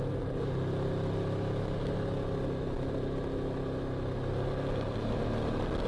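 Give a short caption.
Honda VFR800X Crossrunner's V4 engine running under way.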